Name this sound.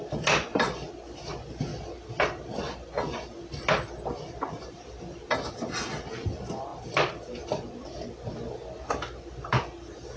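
spoon and pan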